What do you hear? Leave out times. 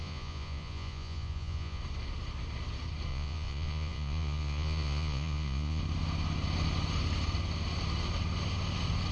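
2005 Harley-Davidson Road King's Twin Cam 88 V-twin running at road speed, a steady low engine note heard from the rider's seat, with wind rushing over the microphone.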